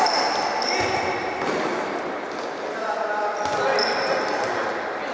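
Futsal game in a reverberant sports hall: players shouting and calling to each other, the ball being kicked and bouncing on the court floor, and short high squeaks of shoes on the polished floor, twice.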